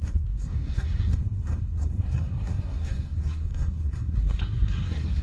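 Light, scattered metallic clicks and taps of bolts and hardened washers being handled and started into a Ford 9-inch's aluminum pinion support, over a steady low hum.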